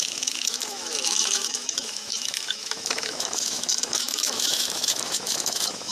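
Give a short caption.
Plastic toy soldiers and play-set pieces clicking and clattering as they are handled, with scattered sharp clicks over a steady faint hum and hiss.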